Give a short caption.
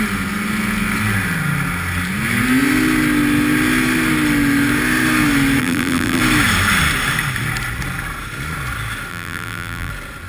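Arctic Cat snowmobile engine pulling hard through deep powder.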